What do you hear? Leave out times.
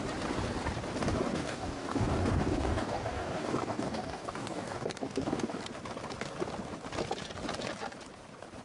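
A flock of pigeons and white doves flapping their wings close by, with many quick wing claps and flutters, and some cooing.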